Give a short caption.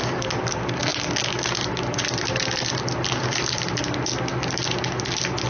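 A plastic blind-bag wrapper crinkling and tearing as it is pulled open by hand, a dense run of crackles.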